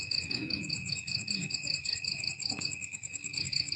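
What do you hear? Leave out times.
Several crickets trilling together.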